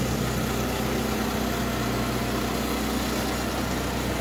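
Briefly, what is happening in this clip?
Woodland Mills HM122 portable band sawmill's gas engine idling.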